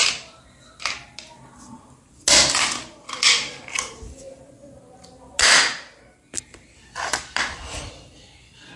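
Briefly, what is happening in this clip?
A hard plastic disc spun like a top on a wooden floor, clattering down and knocking into plastic clothespins.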